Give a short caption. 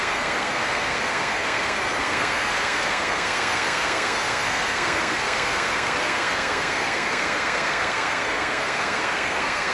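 Loud, steady rushing noise with no clear tone: wind and airframe noise picked up by a Mobius Mini camera riding on a Mini Talon RC plane in flight.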